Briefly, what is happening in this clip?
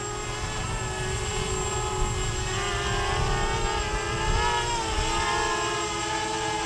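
Tarot 250 quadcopter's four Emax brushless motors and propellers whining in flight, the pitch rising and falling as the throttle changes, with wind rumbling on the microphone.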